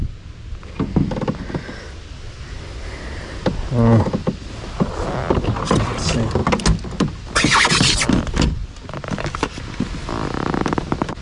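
Handling noise in a plastic fishing kayak as a landed largemouth bass is moved onto a measuring board: a run of knocks, clicks and scrapes. About seven and a half seconds in comes a brief, louder rushing noise.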